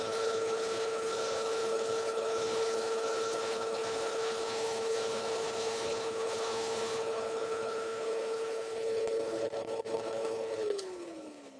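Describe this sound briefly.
Eureka Whirlwind bagless vacuum cleaner's Victory motor switched on, whining up to speed and running steadily while shredded paper is sucked in with a rushing hiss.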